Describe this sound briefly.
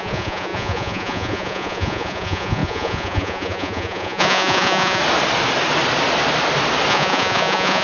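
Shallow mountain river running over stones, a steady wash of water.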